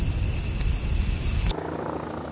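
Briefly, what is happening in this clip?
A large fire burning with a low rumble and scattered crackles.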